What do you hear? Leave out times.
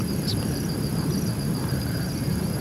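Crickets chirping in a steady, rapid pulsing trill over a low steady rumble.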